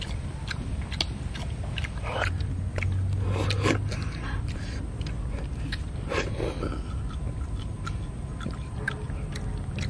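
People eating cooked field snails: wet sucking slurps as the meat is drawn out of the shells, with chewing and many small clicks of shell and picking stick.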